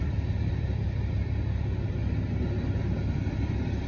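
A train rolling past a railroad crossing, a loud, steady rumble heard from inside a vehicle's cab with its engine idling.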